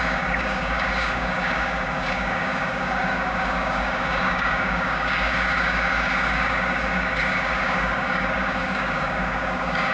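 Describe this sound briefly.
Steady mechanical hum filling an indoor ice rink.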